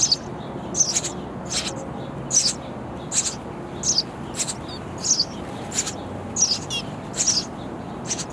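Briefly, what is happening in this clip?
House sparrow nestlings begging for food from a parent.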